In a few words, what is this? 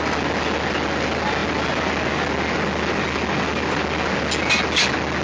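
locomotive engine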